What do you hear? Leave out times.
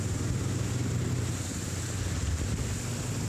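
A motorcycle engine running steadily through flood water on a road, with a constant rush of splashing water.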